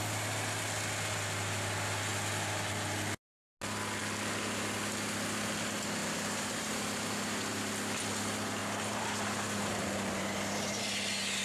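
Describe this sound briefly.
A JCB tractor's engine running steadily while driving an FAE UMM/S 225 forestry mulcher through brush.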